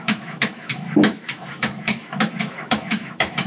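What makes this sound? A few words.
tapping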